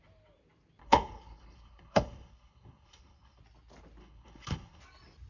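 Axe chopping the end of a wooden pole on a chopping block to sharpen it to a point: three sharp strikes, about a second in, a second later, and again a little before five seconds, the first two the loudest.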